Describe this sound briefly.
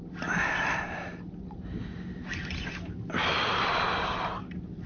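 A man breathing hard.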